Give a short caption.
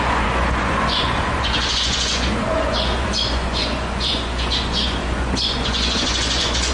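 Eurasian tree sparrows chirping.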